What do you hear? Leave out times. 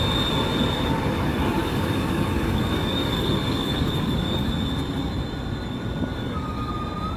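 Trams passing close by on street track: a steady rumble of wheels on the rails.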